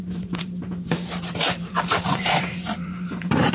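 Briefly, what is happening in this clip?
Cardboard box flaps and inner packaging being handled while a monitor box is opened.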